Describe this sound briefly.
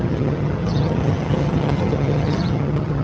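Quad bike engines idling steadily, with short high chirps now and then.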